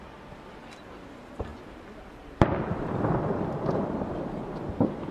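Aerial firework shells bursting. A few faint pops come first, then a loud boom about two and a half seconds in that trails off into a long echoing rumble, and another sharp bang near the end.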